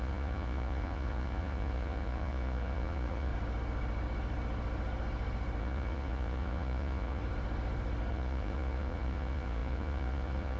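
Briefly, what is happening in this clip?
Light aircraft's piston engine and propeller running at a low, steady idle, heard inside the cockpit.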